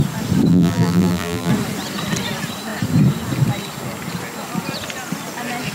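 Distant horse's hooves thudding on a sand arena surface, a few dull beats about half a second and half a second in and again near the middle, faint overall.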